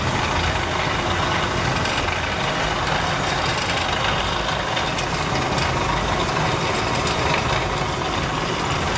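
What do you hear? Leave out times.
Coconut shell charcoal carbonization plant machinery running with a steady, even mechanical noise.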